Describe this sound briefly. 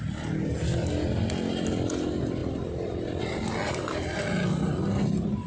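MN99S 1:12 scale RC crawler's electric motor and gearbox whining as it crawls over rocks, the pitch rising and falling with the throttle, over a steady low rumble.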